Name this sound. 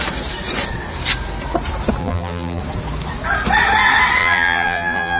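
rooster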